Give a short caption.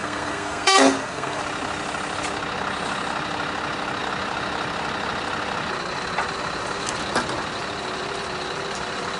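Scania R620's V8 diesel engine idling steadily.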